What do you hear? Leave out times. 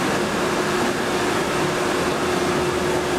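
Steady running noise of gas-fired heat-treating furnaces and their blowers, with a constant hum tone through it.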